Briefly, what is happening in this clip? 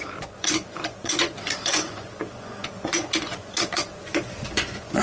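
Irregular metal clicks and clacks from a Simson M500 four-speed engine's gearbox being shifted through the gears by hand with the engine stopped, dry and unoiled, so the gears go in a little notchily.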